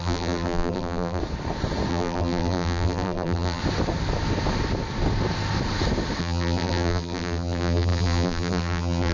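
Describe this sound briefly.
Motorboat under way: its engine runs steadily with a low drone while wind buffets the microphone.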